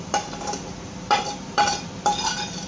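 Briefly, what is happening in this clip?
A spoon and plate clinking against the rim of a metal cooking pot as rice flour is scraped off the plate into boiling water: several separate sharp clinks, each with a brief ring.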